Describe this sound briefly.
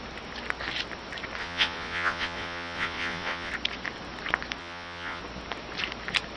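Newborn puppy suckling from a baby bottle, with quick irregular wet sucking clicks and small squeaks.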